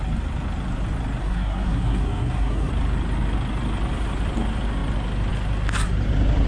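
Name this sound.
traffic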